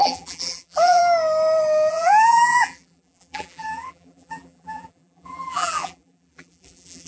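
Infant vocalizing: one long high squeal of about two seconds that rises in pitch near its end, then a string of short high calls.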